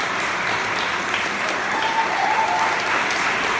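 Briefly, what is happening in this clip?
Audience applauding steadily, with a few short voices calling out over the clapping.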